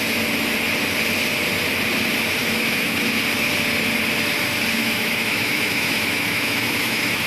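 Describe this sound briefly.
Heidelberg sheet-fed offset press running while it coats sheets: a continuous, even machine noise with a steady hiss and a faint hum.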